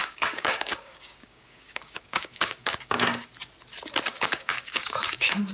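A deck of tarot cards being shuffled and handled: a quick run of crisp card snaps and flicks, a short pause about half a second in, then more snapping and flicking.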